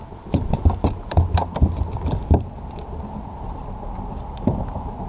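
A bass thrashing in a rubber-mesh landing net against a plastic kayak: a quick run of about ten knocks and thumps over two seconds, then one more knock later.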